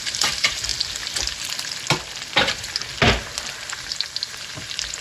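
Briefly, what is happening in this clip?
Food sizzling in a frying pan, with sharp clicks and knocks of a utensil against the pan.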